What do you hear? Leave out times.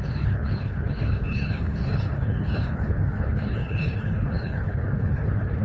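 Birds calling at sunrise: many short, high chirps and calls in quick succession, over a steady low rumble.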